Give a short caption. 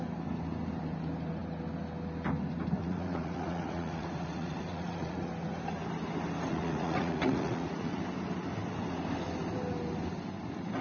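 Komatsu crawler excavator's diesel engine running steadily under digging load, with a steady whine, as the bucket works in the river water. A few sharp knocks stand out.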